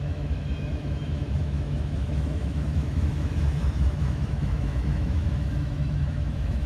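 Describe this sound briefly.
A train passing close by: railroad cars rolling over the rails in a steady rumble.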